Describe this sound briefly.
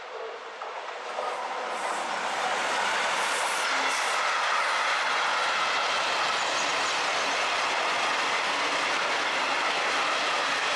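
Mixed freight train, headed by a Traxx electric locomotive, passing close by.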